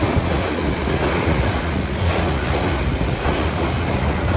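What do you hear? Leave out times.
A freight train's wagons rumbling steadily past.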